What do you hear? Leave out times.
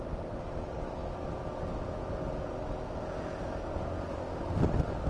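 Wind buffeting the microphone in gusts while riding, over the steady drone of a Honda Forza 350 scooter's single-cylinder engine.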